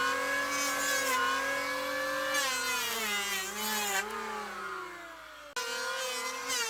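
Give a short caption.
Electric hand planer running and shaving a wooden board.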